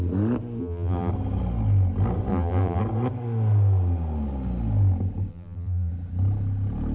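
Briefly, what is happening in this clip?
Skoda Octavia 1.8 TSI turbocharged four-cylinder revved repeatedly through a tuned exhaust.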